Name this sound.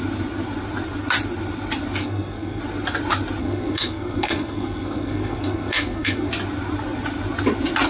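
battery pack teardown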